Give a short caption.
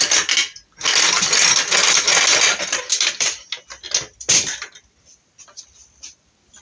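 Handling noise on a phone's microphone.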